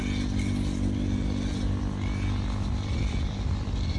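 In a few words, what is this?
motor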